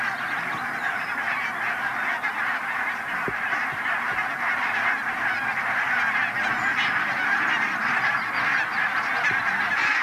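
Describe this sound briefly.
A large flock of geese honking together in a dense, continuous chorus.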